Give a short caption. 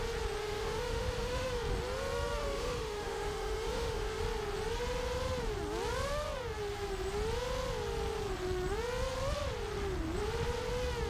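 Brushless motors and propellers of a mini FPV racing quadcopter, heard from its onboard camera: a steady whine whose pitch rises and falls over and over with the throttle, over a low rush of wind on the microphone.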